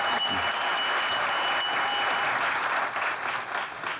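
Studio audience applauding. A bell rings over the applause for the first two and a half seconds or so, then stops.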